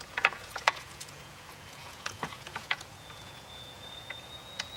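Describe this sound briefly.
Scattered clicks and knocks of hands working a fiber splice closure and its bungee straps on top of a metal cable spool.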